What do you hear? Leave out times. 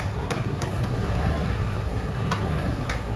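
Light clinks and taps of ceramic rice bowls and a ladle against stainless-steel pots and trays, over a steady low rumble of background noise.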